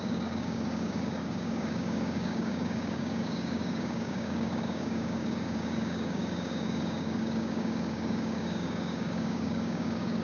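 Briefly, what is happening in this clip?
Helicopter engine and rotor noise heard inside the cabin in flight: a steady loud drone with a thin high whine over it.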